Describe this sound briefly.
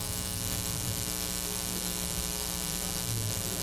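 Loud, steady electrical mains hum, a buzz with many overtones, running under faint, muffled low murmuring.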